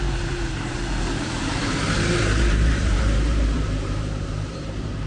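A motor vehicle passing close on a wet street: a low engine hum with tyre hiss that swells to a peak about halfway through and then fades away.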